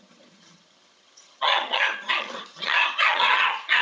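Small dog barking in a rapid run of short barks, about three a second, starting about one and a half seconds in after a brief quiet.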